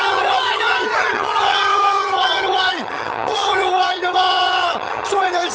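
A football commentator's drawn-out shout, one vowel held for long stretches with brief breaks for breath, over a stadium crowd, calling the final whistle.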